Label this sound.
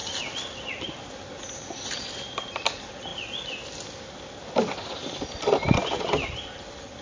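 outdoor ambience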